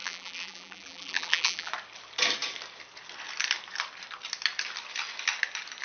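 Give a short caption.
Several Papillon dogs crunching dry kibble from stainless steel bowls: a dense run of crunches with metal clinks as the bowls are nudged.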